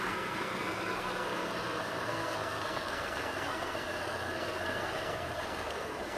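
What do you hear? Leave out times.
Diesel engine of a Volvo FH semi-truck running steadily at low revs as the truck creeps slowly closer.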